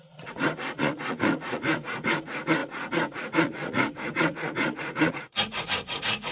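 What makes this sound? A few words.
hand saw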